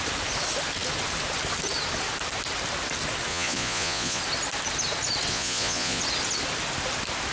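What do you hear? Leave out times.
Wood fire crackling in a small folding steel fire stand.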